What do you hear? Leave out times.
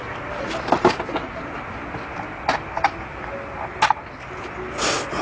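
Clicks and knocks of gloved hands handling cables and parts inside an open desktop PC case.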